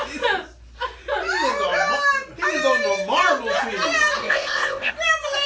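A group of adults laughing together, with voices sliding up and down in pitch, and a short lull about half a second in.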